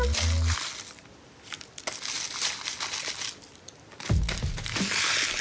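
Granola pouch crinkling as it is tipped and handled, with scattered small clicks of granola and a spoon against plastic food containers; the crinkling grows louder near the end.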